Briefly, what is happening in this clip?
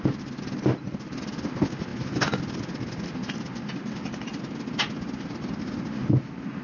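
Rusty metal parts of an old manual meat grinder being handled, with about seven sharp knocks and clanks over a steady background hum.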